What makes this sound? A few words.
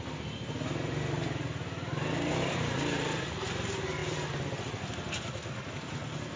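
engine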